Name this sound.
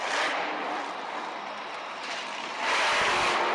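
monster truck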